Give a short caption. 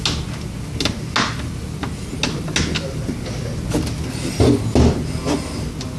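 Plastic clicks and snaps at irregular intervals as a plastic pry tool works around the edge of a Samsung Galaxy Tab 4's snap-fit back cover, releasing its clips.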